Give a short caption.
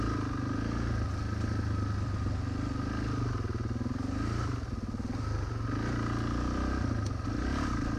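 Suzuki DR-Z400 dual-sport motorcycle's single-cylinder four-stroke engine running on a dirt trail, its note rising and falling as the throttle opens and closes, with a few clattering knocks.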